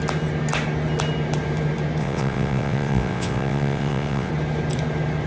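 Steady low mechanical hum with a faint steady high whine above it, and scattered sharp light clicks, most of them in the first second and a half.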